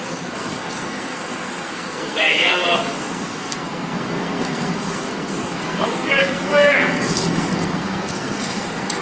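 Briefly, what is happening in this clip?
Steady outdoor background noise like distant traffic.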